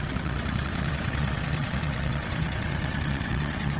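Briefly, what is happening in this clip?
Diesel engine of a 2018 Bobcat E35 mini excavator running steadily, heard up close in its open engine compartment.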